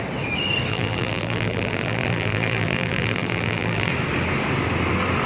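Steady road traffic on a city street: a low, even rumble of passing cars.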